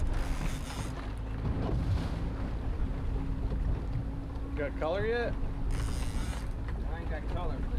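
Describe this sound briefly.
Outboard motors running slowly at trolling speed, a steady low hum.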